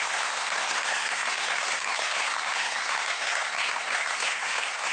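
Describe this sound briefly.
Audience applauding: many people clapping steadily.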